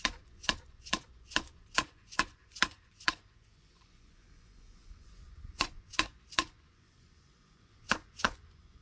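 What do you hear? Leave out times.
Hammer tapping a new wheel seal into a truck's front wheel hub.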